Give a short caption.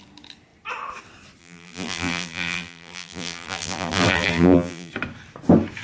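A cat thrashing and scrabbling to break free of the towel it is wrapped in while it is held for a subcutaneous fluid injection.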